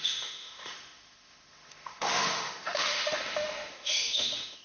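A skateboard clacking against a concrete floor: a few sharp knocks of the board landing and tumbling after a bail, the loudest about two seconds in, each with a short echo.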